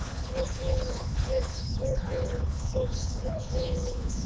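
Birdsong: quick high chirps repeating about three times a second, over a lower short whistled note that repeats about twice a second.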